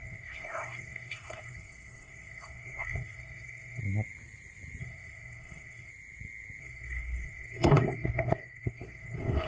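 Steady, high-pitched night chorus of calling insects by a stream, a constant trill. Scattered small clicks and splashes of wading, with a loud thump about seven and a half seconds in and another clatter near the end.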